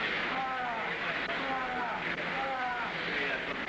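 A wounded man crying out in pain again and again: short, high cries that fall in pitch, more than one a second, over a steady background noise.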